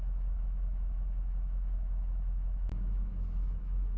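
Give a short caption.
Pickup truck's engine running, heard from inside the cab as a steady low rumble.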